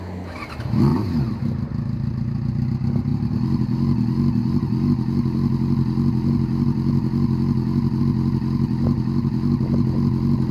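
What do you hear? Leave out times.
1999 Yamaha YZF-R6's 600 cc inline-four engine being started.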